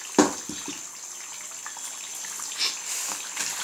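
Duck curry bubbling in a pot of oily gravy, a steady crackle and trickle of simmering. One sharp knock about half a second in is the loudest sound.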